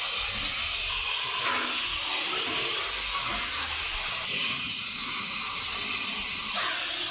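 Gas welding torch flame hissing steadily as it heats joints on a steel-tube frame, a little louder about halfway through.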